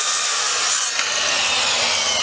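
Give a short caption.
Circular saw on a track-saw guide rail cutting through a narrow strip of wood.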